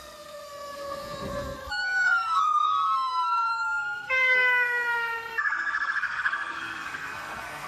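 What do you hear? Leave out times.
A run of emergency-vehicle sirens, one after another, each a wail sliding slowly up and down in pitch, with abrupt cuts between them. An ambulance siren opens the sequence.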